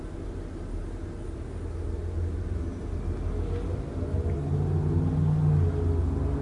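Low background rumble that swells from about halfway through, with a faint rising tone in the middle.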